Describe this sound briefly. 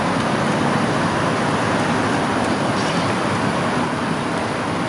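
Steady road traffic noise, an even wash of passing vehicles with no distinct events standing out.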